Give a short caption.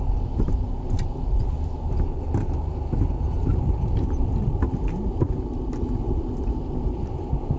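Wind buffeting the camera's microphone: a steady, rough low rumble.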